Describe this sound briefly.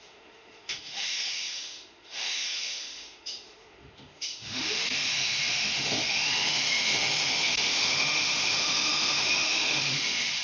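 Corded electric hand drill boring into a wooden wall panel.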